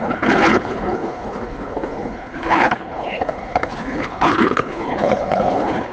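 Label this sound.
skateboard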